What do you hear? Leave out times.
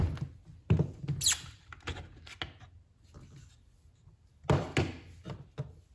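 Hard plastic and metal parts of a HART cordless impact driver being handled, unscrewed and set down on a workbench during disassembly.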